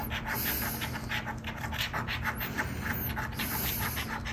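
A coin scraping the coating off a paper scratch-off lottery ticket in quick, short, faint strokes.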